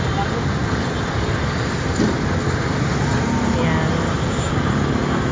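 Steady road traffic noise from a busy city street, with faint distant voices about three and a half seconds in.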